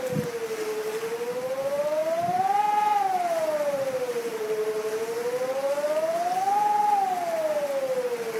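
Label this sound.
siren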